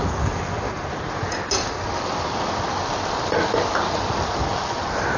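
Food sizzling faintly in a stainless steel pan of glutinous peppers and sauced fried eggs. A metal ladle clinks against the pan once a little under one and a half seconds in and twice more past the middle.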